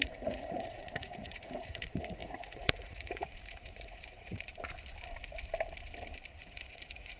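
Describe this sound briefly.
Underwater ambience heard through a submerged camera's housing: a steady, muffled wash of water noise with scattered sharp clicks and crackles.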